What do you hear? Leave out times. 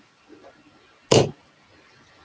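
Steel-tip darts striking a bristle dartboard.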